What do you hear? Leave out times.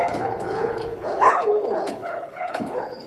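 Dogs barking in shelter kennels, almost without a break.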